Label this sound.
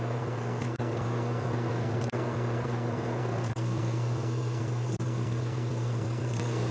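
lathe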